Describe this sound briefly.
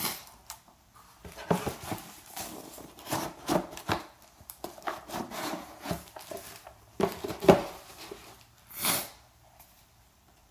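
Cardboard phone-box packaging being handled and set down: a run of scattered taps, knocks and short rustles.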